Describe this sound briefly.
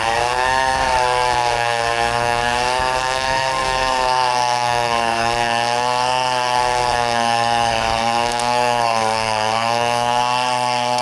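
Chainsaw running at high revs while ripping lengthwise through a log to cut a slab, its engine note wavering and dipping a little as the cut loads it.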